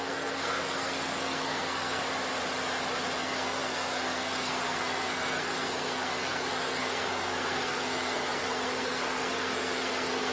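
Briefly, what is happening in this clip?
A 2023 Massey Ferguson 8732 tractor's six-cylinder diesel engine running steadily at high revs.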